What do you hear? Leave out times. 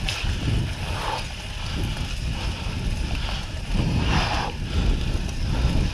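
Mountain bike riding over a rough, muddy dirt trail: a continuous uneven low rumble of wind buffeting the camera microphone mixed with tyre and rolling noise.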